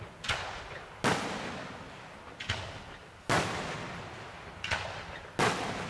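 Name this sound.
fireworks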